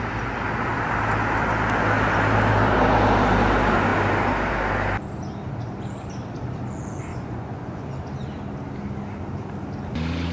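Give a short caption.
Outdoor street ambience in short edited pieces.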